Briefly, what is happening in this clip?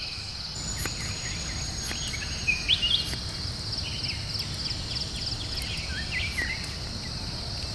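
Forest ambience: insects trilling steadily with a pulsing beat and scattered short bird chirps.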